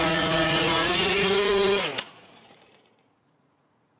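Two-stroke gas engine of a Losi 5ive-T 1/5-scale RC truck running at high revs, rising briefly in pitch and then holding. It cuts out abruptly about two seconds in, with a sharp click and a short fading noise after it. The engine stops for good: the owner finds it blown.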